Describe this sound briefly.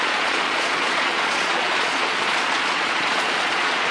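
The wheels of a long string of HO scale Trinity 31K tank cars rolling over model track: a steady, even rushing hiss with faint scattered clicks.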